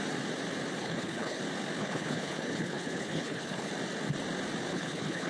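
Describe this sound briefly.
Mountain stream rushing steadily over boulders and a small cascade, an even, unchanging rush of water.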